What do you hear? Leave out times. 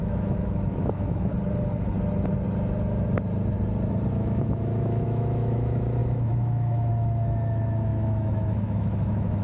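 Kawasaki Ninja 400's parallel-twin engine running under way, its pitch rising and falling with the throttle.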